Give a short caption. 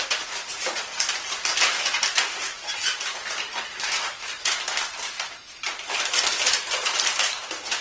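Aluminum foil crinkling and crackling as it is folded and crimped by hand over a roasting pan.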